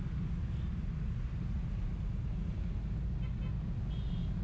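Steady low rumble of wind and road noise from a motorbike riding in dense traffic, heard through a GoPro Hero 5 Black mounted on the bike. A few faint, short high tones come in near the end.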